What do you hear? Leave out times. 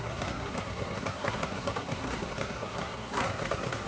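Allis-Chalmers tractor engine idling steadily.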